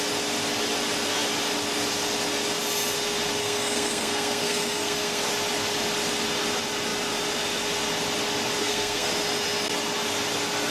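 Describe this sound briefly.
StrojTOS MC80 five-axis milling machine cutting a cast workpiece: steady machining noise with a constant two-pitched hum from the running spindle.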